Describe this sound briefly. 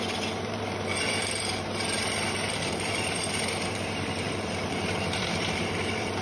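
Floor-mounted electric wood lathe spinning a wooden handle blank while a hand chisel cuts into it: continuous scraping of the tool on the turning wood over a steady motor hum.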